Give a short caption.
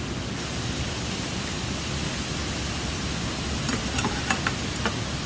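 Steady hiss.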